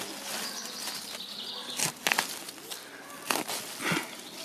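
Fingers and a small hand trowel digging and scraping through woodland soil and leaf litter, loosening the earth around a pignut root. A rustling, scratching sound with a few sharper scrapes around the middle and again shortly before the end.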